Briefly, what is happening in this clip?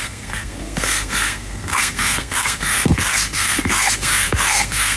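Stylus tip scratching and tapping on an iPad Pro's glass screen in many quick, short sketching strokes.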